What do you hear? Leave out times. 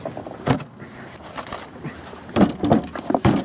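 Split firewood being handled from a stack.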